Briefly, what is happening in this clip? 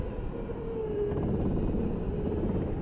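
Go-kart engine running at racing speed, close up from the kart itself. Its pitch rises along the straights and falls back each time the kart slows for a corner, several times over.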